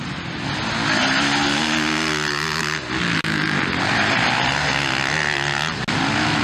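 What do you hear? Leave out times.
Motocross bike engines racing, revving up and falling off over and over as the riders accelerate and shift, several bikes at once early on.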